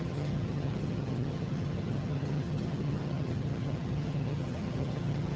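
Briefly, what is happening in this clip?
A steady low mechanical hum with a hiss over it, even in level throughout, with a few faint ticks.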